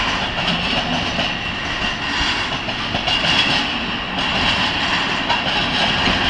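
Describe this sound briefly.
Train running past close by, its wheels clattering over the rail joints.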